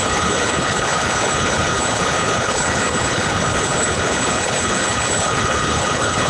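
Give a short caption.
CH-47 Chinook helicopter running on the ground, heard from inside the cabin at the open rear ramp: a loud, steady turbine whine with several high held tones over an even rushing noise.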